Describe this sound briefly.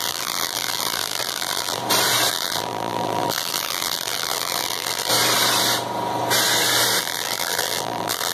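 An air compressor hums steadily.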